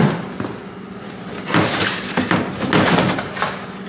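Plastic underbody skid plate knocking and clattering against the car's underside as it is pushed up into place by hand, with a light rustle at first and then a handful of sharp knocks in the second half.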